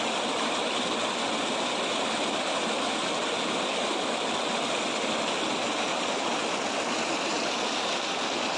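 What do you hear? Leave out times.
Water of a shallow rocky stream running and splashing over small cascades between boulders, a steady, even sound throughout.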